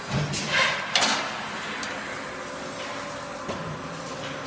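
Solar mounting bracket roll-forming line running: a steady machine hum with a few bursts of metallic rattling and knocking, about half a second in and again near the end.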